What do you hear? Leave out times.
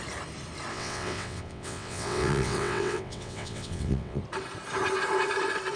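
Wet/dry vacuum set to blow, forcing air through the intake manifold and out of the EGR valve port during cleaning.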